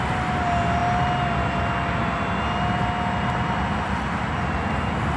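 Radio-controlled SAPAC Extra 330L model aerobatic plane flying overhead, its motor and propeller holding a steady high tone that fades out about three and a half seconds in.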